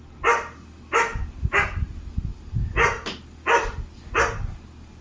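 A dog barking repeatedly: about seven short barks, some in quick pairs.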